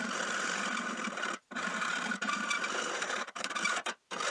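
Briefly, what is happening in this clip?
Flat hand file scraping across the steel jaws of old pincers in steady strokes, breaking off briefly several times.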